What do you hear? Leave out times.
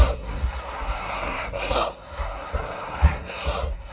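A person blowing hard by mouth onto wet acrylic pour paint to open it into a bloom: a run of long, forceful breaths out with quick gasping breaths in between.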